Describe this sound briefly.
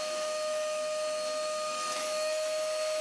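Canister vacuum cleaner running steadily: a high, even motor whine over the rushing hiss of suction.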